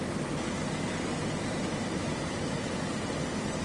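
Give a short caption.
Roadtec cold planer (road-milling machine) working: its heavy diesel engine running hard with the grinding of the cutting drum, a loud steady din.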